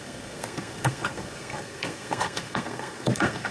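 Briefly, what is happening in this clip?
Sliding paper trimmer cutting cardstock. First come a few light clicks and taps as the paper is set in place and the clear cutting arm is lowered.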